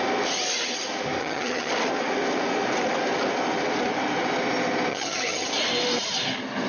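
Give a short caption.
A forestry harvester head felling and processing a tree. The machine's engine and hydraulics run steadily, broken by several brief bursts of the head's chain saw cutting through the stem and branches cracking as it is delimbed.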